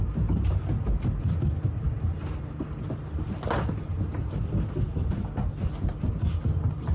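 Mastiffs walking about on a wooden floor, their claws and paws making scattered clicks and knocks, with one sharper click about halfway through, over a steady low hum.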